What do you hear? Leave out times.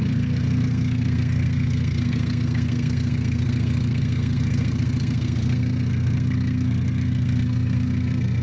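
Iveco Daily 35-8 van's diesel engine running loudly as the van pulls in and stands.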